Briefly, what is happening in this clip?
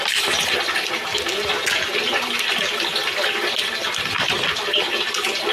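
Eating cooked crab by hand: wet mouth and chewing sounds, with a few sharp clicks from handling the crab shell and spoon.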